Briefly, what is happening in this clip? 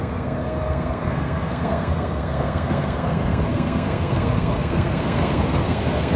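Haldrup plot combine harvesting a corn trial plot, its engine and threshing running as a steady noise. It starts abruptly and grows slightly louder as the combine comes through the rows.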